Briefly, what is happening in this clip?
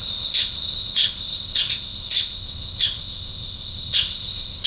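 A steady, high insect drone with a bird calling over it.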